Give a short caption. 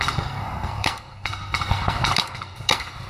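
Paintball marker firing eleven sharp shots.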